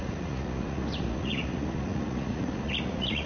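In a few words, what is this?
vireo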